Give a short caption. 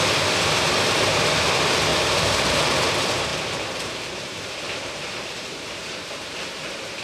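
Crushed-rock ballast pouring from a quarry loading bin's chute into a railway hopper wagon.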